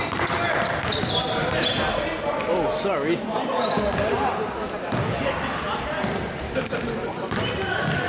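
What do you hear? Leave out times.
Basketball game on a hardwood gym court: the ball dribbling, with short sharp squeals from sneakers on the floor several times, over a steady murmur of players and spectators talking.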